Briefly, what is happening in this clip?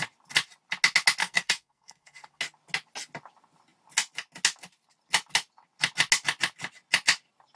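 Kitchen knife chopping an onion on a wooden cutting board.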